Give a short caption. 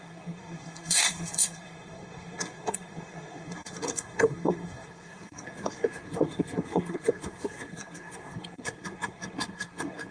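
A small metal control plate and its screws being handled and fitted onto a particle-board speaker cabinet: scattered clicks and taps.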